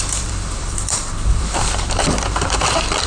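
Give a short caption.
Trading cards and their plastic sleeves and wrappers being handled.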